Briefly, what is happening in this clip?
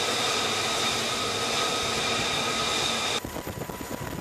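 Steady jet-turbine whine on a carrier flight deck, with several steady high tones over a rushing noise.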